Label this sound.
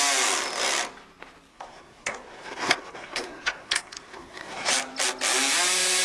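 power drill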